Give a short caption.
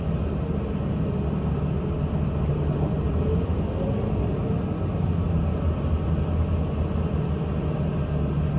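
Cummins ISL diesel engine of a 2009 Nabi 40LFW diesel-electric hybrid transit bus running: a continuous low rumble whose pitch shifts as the engine speed changes.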